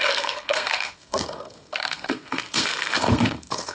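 Close handling noises: irregular rustling and crinkling with a couple of dull knocks.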